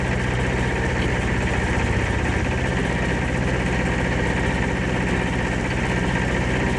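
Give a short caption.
Vintage tractor engine running steadily while pulling a loader wagon that picks up fresh-cut grass.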